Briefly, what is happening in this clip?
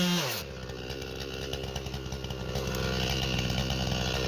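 Ported Husqvarna 395XP chainsaw with a 36-inch bar cutting into a big tree trunk, its engine pitch dipping and recovering under load.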